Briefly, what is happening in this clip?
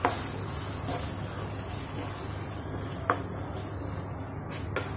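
Wooden spatula stirring and scraping thick ground coconut masala paste in a nonstick kadai, with a faint sizzle as the paste is sautéed to cook off its raw smell. The spatula knocks against the pan several times.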